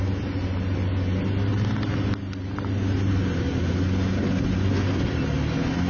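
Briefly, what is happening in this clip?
Lifted Jeep Cherokee XJ on mud tyres crawling over rocks in low gear, its engine running with the pitch stepping up and down as the throttle is worked.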